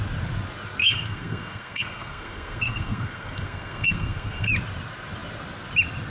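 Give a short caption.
A bird calling repeatedly.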